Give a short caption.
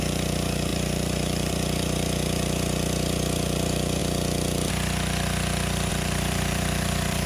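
Engine of a large water pump running steadily at constant speed, pumping water out of the pool. Its tone shifts abruptly a few times.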